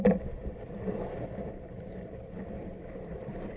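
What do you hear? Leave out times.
Lens cover dangling on its lanyard, knocking irregularly against the camera's underwater housing, over muffled underwater water noise.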